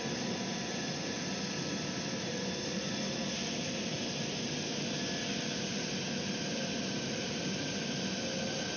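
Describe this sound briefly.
Industrial plant machinery running: a steady, loud mechanical drone with a low hum.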